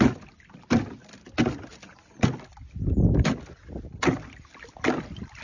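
Ice on a livestock water trough being broken: a series of sharp cracking strikes less than a second apart, with water splashing and sloshing, the heaviest splash about two and a half seconds in.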